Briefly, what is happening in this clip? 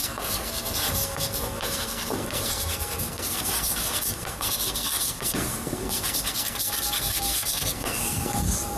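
Chalk writing on a blackboard: faint scratches and taps of the chalk against the board.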